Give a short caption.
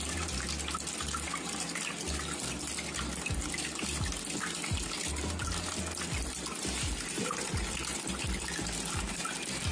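Water trickling and splashing steadily down a homemade cement waterfall fountain, with many small drips and splashes.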